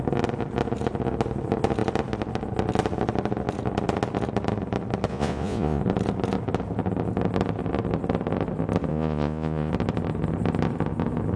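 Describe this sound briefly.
Rocket launch noise from a SpaceX Falcon 9's nine Merlin 1D engines during ascent: a steady, loud rumble with dense crackling.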